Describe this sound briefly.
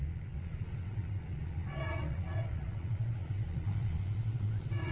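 Diesel locomotive air horn sounding for a grade crossing.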